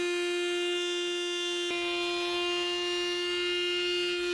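Trim router running at a steady high-pitched whine while flush-trimming hardwood edge banding on a plywood cabinet. There is a brief click about two seconds in.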